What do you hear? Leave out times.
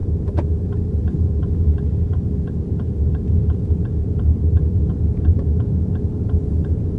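Cabin of a 2024 Lexus RX350h hybrid rolling slowly: a low steady rumble with a faint steady hum.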